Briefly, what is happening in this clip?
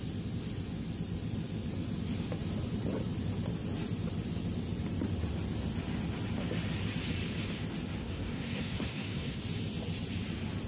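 Steady hiss of background noise, with a few faint, light clicks scattered through it.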